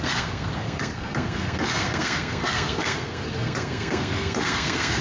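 Union Railroad coke hopper cars rolling past close by: their wheels clack over the rails in a running series of sharp knocks, often in pairs, over a steady low rumble.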